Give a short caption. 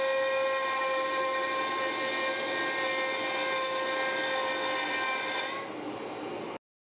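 Carbide 3D CNC router spindle running with a steady high-pitched whine made of several fixed tones over a hiss.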